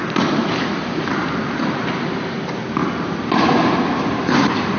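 Tennis balls struck with a racket in forehand swings, with ball bounces: a few sharp pops, the loudest about three and a half and four and a half seconds in, each ringing briefly off the walls of an enclosed court hall.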